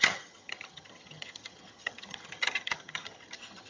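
Sharp metal and plastic clicks of an LGA1151 CPU socket being closed by hand: the load plate with its plastic protective cover pressed down and the retention lever handled. A handful of irregular clicks, the loudest about a quarter second in.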